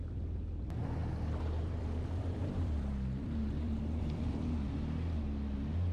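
Yamaha GP1800R SVHO jet ski's supercharged engine running steadily at low speed, with the jet pump churning water as the craft manoeuvres slowly.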